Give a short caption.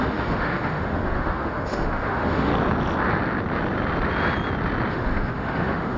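Wind rushing over the microphone of a camera riding on a radio-controlled model plane in flight.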